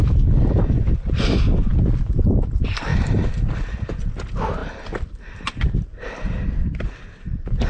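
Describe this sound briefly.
Wind rumbling on the microphone, with footsteps and trekking-pole clicks on rock as a hiker climbs a rocky path.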